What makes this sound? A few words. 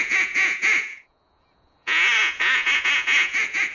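whistling duck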